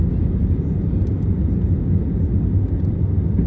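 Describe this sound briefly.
Cabin noise of an Airbus A320 with its CFM56 engines at takeoff thrust, heard over the wing as it lifts off and climbs out. It is a loud, steady, deep rumble of engine and airflow, with a faint steady hum above it.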